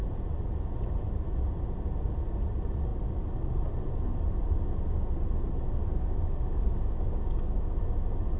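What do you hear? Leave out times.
Steady low rumble of a car idling, heard from inside its cabin while it stands in stopped traffic.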